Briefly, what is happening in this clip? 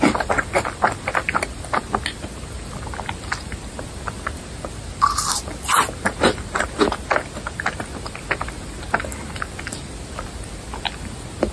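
Close-miked eating of crisp meringue cookies: each fresh bite gives a loud brittle crunch.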